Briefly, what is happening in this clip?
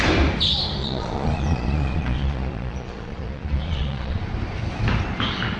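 Onboard sound of an indoor go-kart racing: a continuous low rumble from the kart running at speed.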